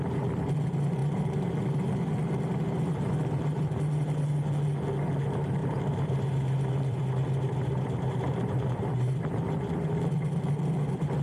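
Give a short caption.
Electric motorbike cruising at a steady speed: a steady hum from its electric motor, mixed with wind and road noise.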